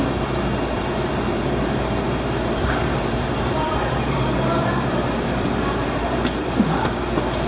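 Steady background din around an open stingray touch pool: water moving in the pool, with faint voices of other visitors.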